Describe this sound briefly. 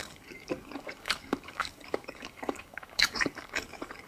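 Close-miked eating: biting and chewing Hungarian sausage, with many sharp, irregular wet mouth clicks and smacks.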